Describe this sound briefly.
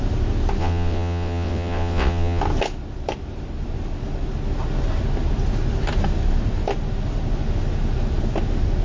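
Cabin noise of a MAN A95 double-decker bus cruising on a highway: a steady low engine and road drone, with a few sharp knocks and rattles.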